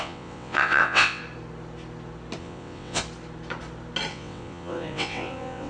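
Kitchen utensils clinking: a table knife knocking against a butter dish and a frying pan as butter is cut and put into the pan. Several sharp clinks, the loudest three in quick succession about half a second in, then lighter taps spread through the rest.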